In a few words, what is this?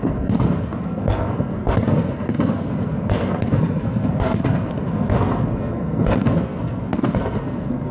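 fireworks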